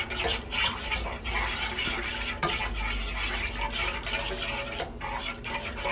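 Plastic whisk stirring a thin red-wine sauce in a nonstick pan: a steady swishing of liquid. A butter-and-flour paste (beurre manié) is being whisked in to thicken it.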